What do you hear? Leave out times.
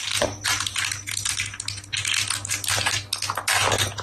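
Plastic snack packet crinkling and rustling as hands grip and pull at it, in irregular bursts.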